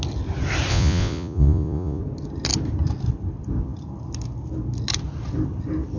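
Hand pruning shears (secateurs) snipping through woody hydrangea stems: a few sharp, crisp clicks spread out, with a brief rustle of twigs about half a second in.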